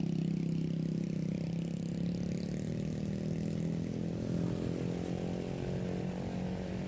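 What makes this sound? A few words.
railroad crossing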